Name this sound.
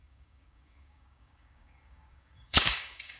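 air rifle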